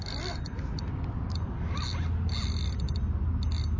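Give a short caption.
Penn 6500 spinning reel being cranked against a heavy hooked fish, a nurse shark, its gears whirring and clicking in short spells over a steady low rumble.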